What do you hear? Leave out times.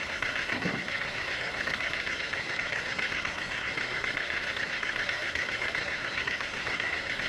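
Band sawmill's engine running steadily, idling with a fast, even knocking beat while the blade is not cutting.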